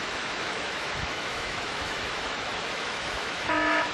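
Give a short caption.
Steady rushing of falling water.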